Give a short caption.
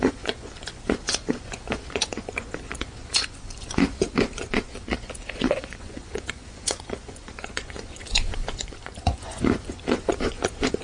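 Close-up chewing and crunching of wet, soaked chalk.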